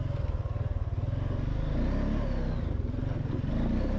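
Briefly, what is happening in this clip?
Honda ATV engine running at a low, steady idle-like pace.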